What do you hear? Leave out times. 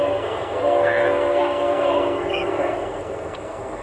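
Distant diesel locomotive air horn sounding a chord.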